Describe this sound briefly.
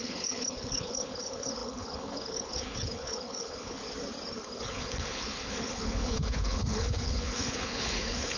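Honey bee swarm humming steadily.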